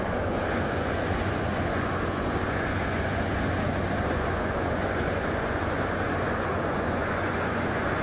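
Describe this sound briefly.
A steady rumble of engines with a low hum.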